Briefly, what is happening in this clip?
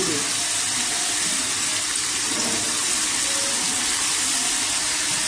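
Vegetables frying in hot oil in a metal kadai, a steady sizzling hiss.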